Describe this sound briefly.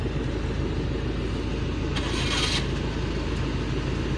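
Steady low rumble of a car's engine and road noise heard from inside the cabin while it moves slowly in toll-plaza traffic.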